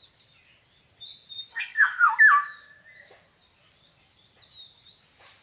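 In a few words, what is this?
oriole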